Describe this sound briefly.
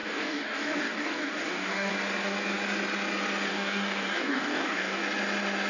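750-watt mixer grinder running continuously, its blade grinding ginger and garlic with a little water into paste.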